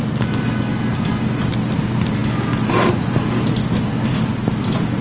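Pen writing figures on paper: faint scratches and light taps of the tip, with a brief scratchy stroke about three seconds in, over a low steady hum.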